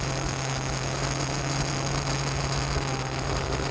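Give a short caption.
Rotax Max 125cc two-stroke kart engine running hard, recorded onboard.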